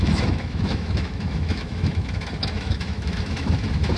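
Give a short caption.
Pickup truck driving along a rough, rutted dirt track, heard from the open bed: a steady low rumble with frequent rattles and knocks from the truck going over bumps.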